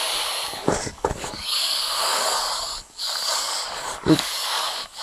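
Air hissing out through the open valve of an inflatable travel neck pillow as it is pressed flat, coming in a few surges as the hands push down, with the fabric rustling.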